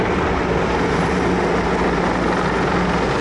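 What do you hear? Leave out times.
Military helicopters flying close by.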